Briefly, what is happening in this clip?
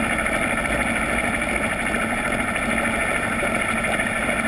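A yacht's inboard engine and spinning 16-inch folding propeller heard underwater: a steady drone of several held tones over a hiss, with no change in speed.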